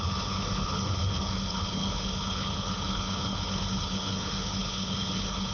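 Steady mechanical hum with a constant high hiss from a running motor or ventilation unit. It holds one even pitch and level throughout.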